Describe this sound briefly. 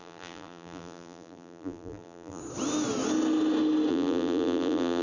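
Cordless drill with an Allen bit driving a fastener through a Hyfax runner into the plastic sled.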